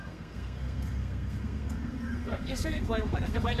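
A steady low rumble from the street, with a man talking over it during the second half.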